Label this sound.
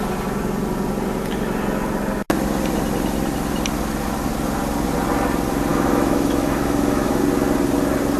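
motor hum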